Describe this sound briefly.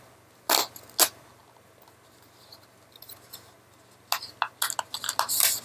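Small cardboard headphone box being handled and opened.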